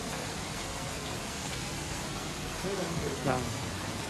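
Steady rushing noise with no pitch, even throughout, with one short spoken word near the end.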